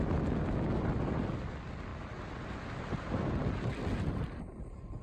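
Wind and rain rushing against a phone's microphone on a fast-moving open boat: a loud, dense rush with a low rumble, which eases and thins about four and a half seconds in.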